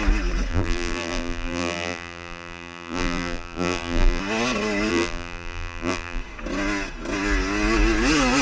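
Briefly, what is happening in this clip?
Enduro dirt-bike engine revving up and down over and over as the rider works the throttle.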